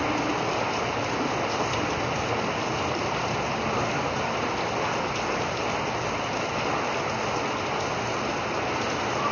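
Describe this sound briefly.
Heavy rain falling steadily on pavement and parked cars, a constant even hiss.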